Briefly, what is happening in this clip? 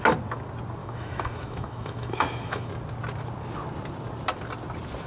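Scattered sharp clicks and knocks of plastic as an LED fog light housing is worked up into its opening in a pickup's front bumper, over a faint steady low hum.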